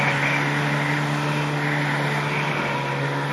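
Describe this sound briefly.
Yamaha SuperJet stand-up jet ski's two-stroke engine running at speed, with water spray hissing underneath.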